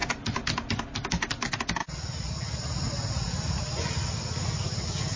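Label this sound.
keyboard typing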